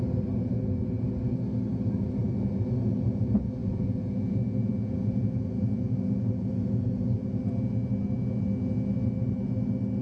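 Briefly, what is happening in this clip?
Jet airliner's engines heard inside the passenger cabin during the climb after take-off: a steady drone with a few held tones.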